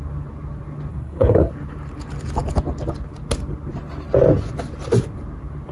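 Pages of an oversized hardcover comic book turned by hand: two louder papery swishes as pages flip over, about three seconds apart, with lighter paper rustles and ticks between them.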